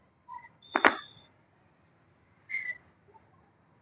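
A single sharp knock of a cricket ball meeting the bat about a second in, with a brief ringing tone, and two faint taps around it.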